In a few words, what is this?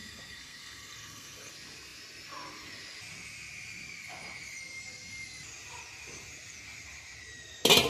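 cooking pot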